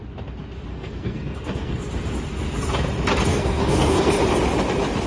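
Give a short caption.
Express passenger train passing through at speed behind a diesel locomotive.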